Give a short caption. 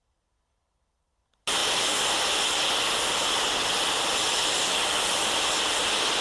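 Safety valves of steam locomotive 34046 Braunton, a rebuilt Bulleid West Country class Pacific, blowing off.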